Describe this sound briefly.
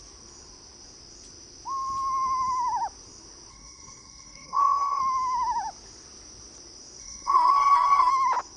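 Eastern screech-owl giving its descending whinny, the territorial call.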